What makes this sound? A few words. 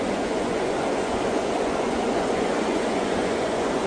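rain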